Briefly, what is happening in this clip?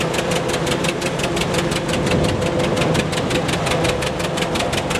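Hart-Parr 18-36 tractor's two-cylinder engine working steadily while pulling a chained load, with a fast, even exhaust beat that keeps the same pace throughout.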